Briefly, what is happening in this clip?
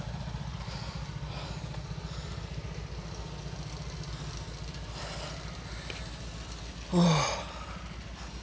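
A steady low rumble with a fast, even pulse runs throughout.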